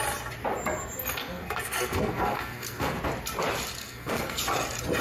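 Irregular short knocks and clatters, a few a second, with faint voices in the background.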